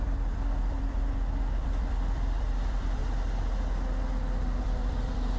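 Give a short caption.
A car driving, heard from a camera mounted outside on the hood: a steady low rumble of road and wind.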